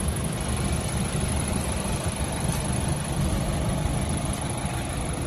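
Honda City's engine idling steadily, a low even rumble.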